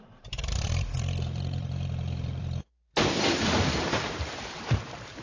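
A steady engine-like drone runs for about two seconds. After a brief cut, a red toy tractor hits pond water with a loud splash, and the splashing fades with one more sharp slap about two seconds later.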